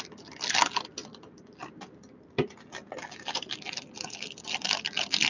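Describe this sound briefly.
Foil trading-card pack wrappers crinkling and crackling in hands in irregular bursts.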